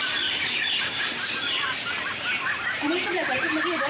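Wild birds chirping, many short high calls overlapping throughout.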